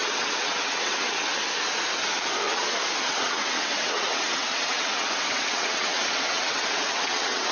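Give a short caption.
Waterfall's water rushing steadily: an even, unbroken hiss with little deep rumble.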